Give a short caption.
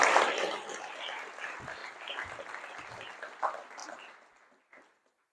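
Audience applauding.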